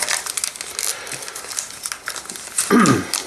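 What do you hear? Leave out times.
Clear plastic packaging crinkling and rustling in bursts as game cards are taken out of their bag.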